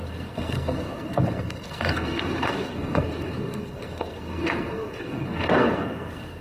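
Live church microphone feed cutting in: a low hum with scattered clicks and knocks, the loudest knock about five seconds in and a heavier low thump near the end.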